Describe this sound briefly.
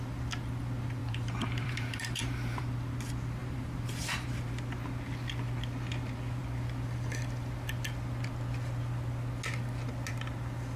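Scattered sharp clicks and light metal taps from an aluminum birdhouse and its hanging eye-hook and latch hardware being handled.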